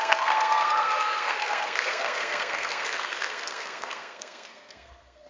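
Audience applauding, with a few whoops and cheers, starting suddenly and dying away over the last couple of seconds.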